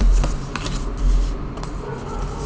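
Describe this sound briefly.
Tarot cards being handled.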